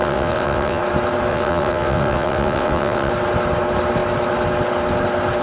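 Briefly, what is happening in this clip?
Electrolux Silent Control 12 kg (LAC12) top-loading washing machine on a normal spin, its motor and drum spinning at a constant speed with a steady whine of two held tones over a rushing hum. This is a normal-speed spin to wring out clothes that the slower Silent Cycle spin left soaking wet.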